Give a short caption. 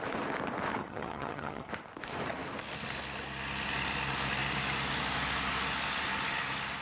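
A building collapsing in demolition, with rubble crashing and clattering down.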